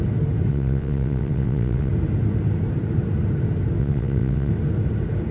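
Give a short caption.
Steady, loud low engine drone that holds unchanged throughout.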